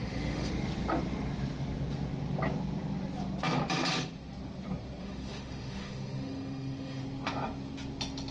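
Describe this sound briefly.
Steel clanks and knocks from fitting a four-jaw lathe chuck and working it with a steel bar and chuck key.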